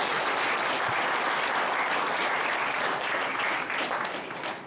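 Audience applauding, a dense steady patter of many hands clapping that thins out near the end.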